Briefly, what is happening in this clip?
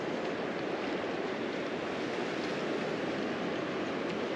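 Steady wash of ocean surf breaking on a sandy beach.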